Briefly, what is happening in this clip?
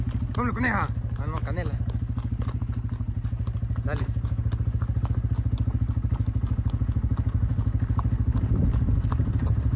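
Motorcycle engine running steadily at low speed, creeping along behind walking cattle.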